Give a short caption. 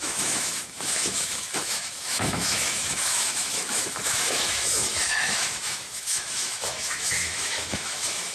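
Handling noise from a phone held in the hand, with rubbing and rustling as it moves, and footsteps. Two sharp knocks stand out.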